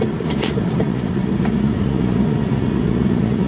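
A car's engine and road noise heard from inside the cabin as a steady low hum, with one sharp click just under half a second in.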